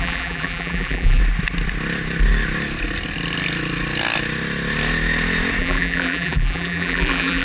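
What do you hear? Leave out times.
Honda CRF450R four-stroke single-cylinder dirt bike engine under riding load, revving up and easing off again and again as the throttle opens and closes, heard from a helmet camera with wind rumbling on the microphone and a few sharp knocks.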